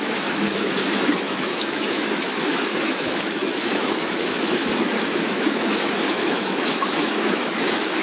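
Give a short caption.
Steady, even rushing hiss like rain, with no rise and fall. It is the constant noise bed of a subliminal affirmation track.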